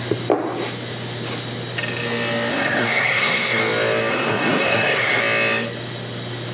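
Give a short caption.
Bench grinder running with a cloth buffing wheel, polishing a steel axe head pressed against it: a steady motor hum.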